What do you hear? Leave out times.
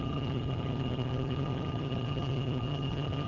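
Cabin noise of a Canadair CRJ700 climbing after take-off: the steady drone of its rear-mounted General Electric CF34 turbofans heard from inside the cabin, with a steady high whine over it.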